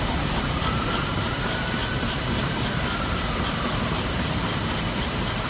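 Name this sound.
pencil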